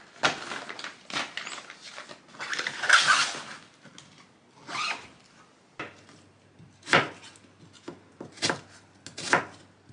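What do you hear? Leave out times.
Rustling and crinkling of plastic pouches and fabric as toiletries and clothes are handled and packed into a suitcase.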